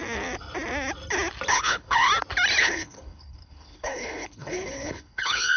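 Baby macaque monkey giving a run of short squeaky calls with a wavering pitch. The calls come in two groups about a second apart, and a last rising call ends the run.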